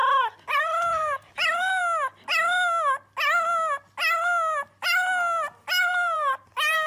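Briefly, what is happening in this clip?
French bulldog puppy howling.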